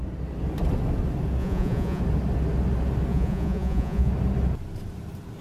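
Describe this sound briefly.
A pickup truck heard from inside the cab while driving.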